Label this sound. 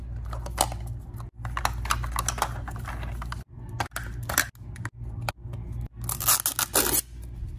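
plastic wrapper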